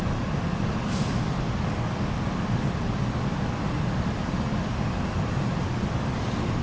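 MTR metro train standing at an underground platform with its doors shut, a steady low rumble from its running equipment, and a short sharp hiss about a second in.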